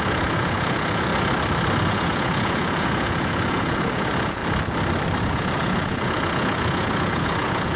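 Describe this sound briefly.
Steady, loud engine and road noise of a vehicle driving along a paved road, heard from on board.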